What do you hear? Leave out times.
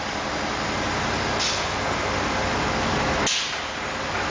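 Spray-painting rig working on a ship's hull.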